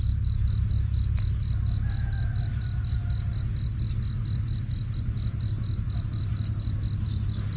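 A cricket chirping in an even, high pulse about four times a second, over a steady low rumble.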